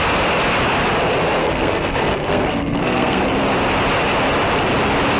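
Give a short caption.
KTM 350 EXC-F single-cylinder four-stroke enduro engine running hard under way, its note rising and falling as the throttle is worked, mixed with heavy wind buffeting on the helmet-mounted microphone. Loud throughout.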